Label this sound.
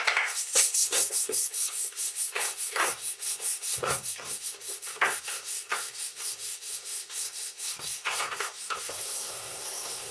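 rubbing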